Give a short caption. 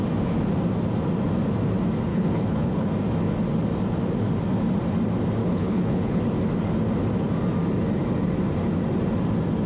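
Cabin noise of a Cessna P210 Silver Eagle in flight: its Rolls-Royce turboprop engine and propeller give a loud, steady drone, heaviest low down, with a faint steady high tone above it.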